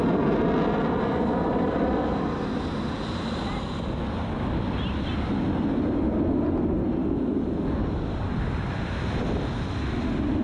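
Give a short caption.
An airplane flying past.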